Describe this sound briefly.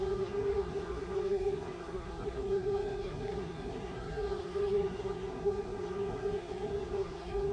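Kawasaki ZX-25R's 250 cc inline-four, fitted with an SC-Project exhaust, running at high revs in sixth gear at a steady highway cruise.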